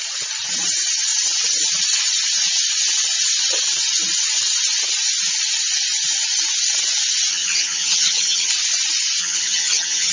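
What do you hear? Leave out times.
Chopped onions sizzling in hot oil in a kadai.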